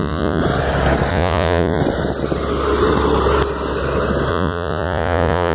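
Highway traffic with heavy trucks passing: a steady low road drone, with wind on the microphone.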